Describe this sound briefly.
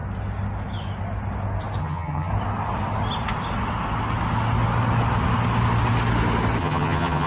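Garden ambience.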